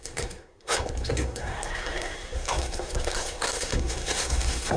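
Cellophane shrink-wrap crinkling and tearing as a trading card box is unwrapped, with sharp clicks and taps of the cardboard box being handled, the loudest taps in the second half.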